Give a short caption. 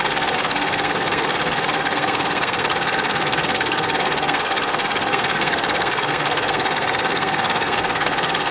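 Steady whirr of a cine film projector mechanism with one constant whine over it, running unchanged.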